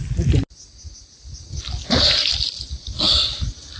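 A man laughing, cut off abruptly under a second in; after a brief silence, two soft splashes of river water from a swimmer.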